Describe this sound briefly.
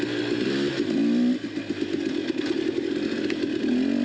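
KTM XC-W enduro dirt bike's engine running under way, the revs repeatedly climbing and dropping as the throttle is opened and rolled off.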